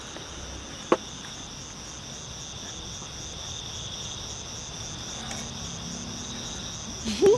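Night chorus of crickets chirping steadily, a high, even pulsing trill. A sharp click sounds about half a second in, and a few short, louder low sounds come near the end.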